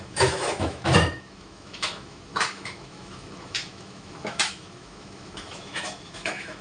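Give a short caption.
Kitchenware being handled at a sink: irregular knocks and clinks of metal pans and bowls being moved and set down.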